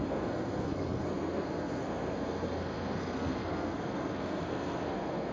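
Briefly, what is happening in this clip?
Boeing 747-8I's four GEnx turbofan jet engines running as the jumbo jet taxis and turns on the runway.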